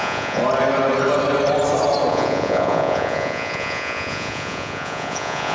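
Basketball bouncing on an indoor court under steady arena crowd noise during live play. A louder sustained pitched sound swells about half a second in and fades out by the middle.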